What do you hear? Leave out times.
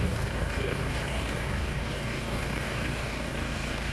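Steady low rumble of a motor vehicle on the move, engine and road noise together.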